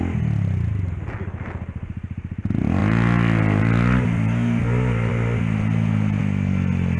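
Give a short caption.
Motorcycle engine, heard from on the bike, revving up and easing off several times as it accelerates and slows through traffic, its pitch rising and falling in repeated sweeps.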